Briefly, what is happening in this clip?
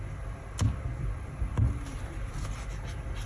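Hands wiping a phone screen with a cloth and pressing on it with a pad: soft rubbing and handling noise with scattered light taps and knocks.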